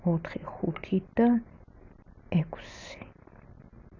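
Soft, half-whispered speech by a woman: a few short words, then a long hiss of an 's' sound about three seconds in.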